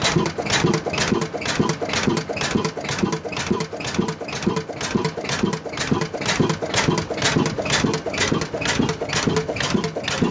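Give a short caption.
1937 Ronaldson Tippett Type S single-cylinder sideshaft crude oil engine running at a steady speed.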